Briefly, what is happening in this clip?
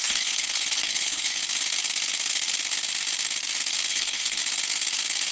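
Meccano model helicopter's small electric motor whirring steadily as it drives the spinning rotors.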